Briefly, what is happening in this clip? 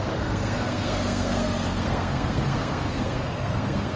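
City bus passing close by with its engine running, over steady street traffic noise; cars follow it through the intersection.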